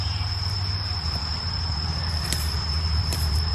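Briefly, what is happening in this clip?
Steady high-pitched insect trill, one unbroken tone, over a steady low rumble.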